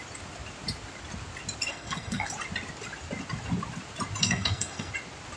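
Scattered light clinks and taps of plates and eating utensils during a meal on a bamboo floor.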